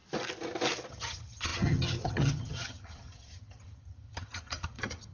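Kitchen counter handling: rustling, then a solid thump of something set down on the counter about one and a half seconds in, and a quick run of light clicks near the end.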